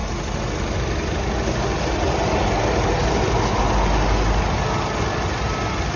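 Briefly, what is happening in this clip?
A 2017 Honda City's 1.5-litre four-cylinder petrol engine idling, heard close up in the open engine bay, running smoothly and steadily.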